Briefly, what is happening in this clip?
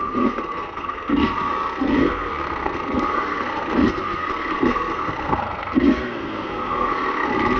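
Beta enduro dirt bike's engine revving hard and easing off over and over, with the throttle blipped on and off as it climbs a rocky trail. Short knocks and clatter come from the bike hitting the rough ground.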